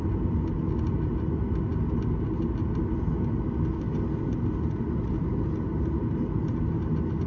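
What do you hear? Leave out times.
Cabin noise of a Boeing 737-900 taxiing, heard from a seat behind the wing: its CFM56-7B engines run at low taxi power as a steady rumble with a constant hum.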